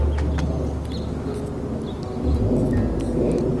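Outdoor garden ambience with a bird calling and a low rumble of wind on the microphone that eases after about two and a half seconds. A single sharp click comes near the end.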